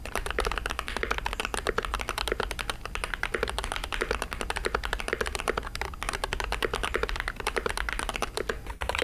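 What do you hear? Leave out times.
Fast, continuous typing on a Wooting 60HE magnetic-switch keyboard, heard in turns as the modded build (lubed switches and springs, foam in a new case, white DCX keycaps) and as the stock board.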